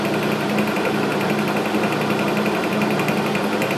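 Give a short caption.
Logan metal lathe running under power while its carbide tool takes a cut in the part turning in the chuck: a steady machine hum and cutting noise.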